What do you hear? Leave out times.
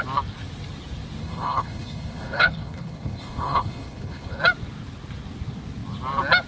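Canada geese honking.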